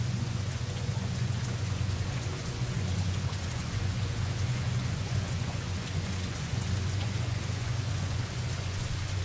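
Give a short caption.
Steady rushing hiss like heavy rain over a deep low rumble.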